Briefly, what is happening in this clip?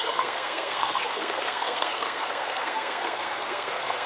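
Small stream running steadily, a soft even rush of water.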